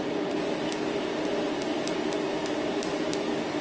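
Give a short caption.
MIG welder arc crackling in irregular spatters as a patch is welded into a pickup's rusted sheet-metal inner fender, over a steady hum.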